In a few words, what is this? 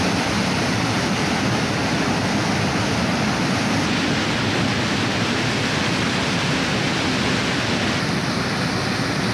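river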